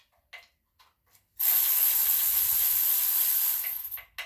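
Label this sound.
power tool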